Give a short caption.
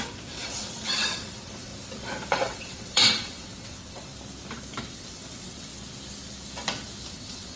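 Metal spatula scraping and knocking against a skillet.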